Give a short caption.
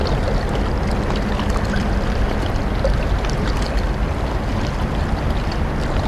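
Steady wash of harbour water against the quay under a low, even hum.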